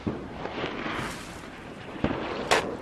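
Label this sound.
gunfire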